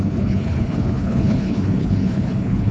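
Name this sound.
machine hum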